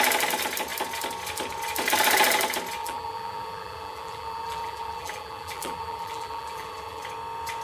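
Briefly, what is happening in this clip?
Industrial sewing machine stitching upholstery fabric in short runs.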